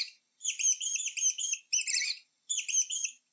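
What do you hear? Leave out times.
Mouse squeaking.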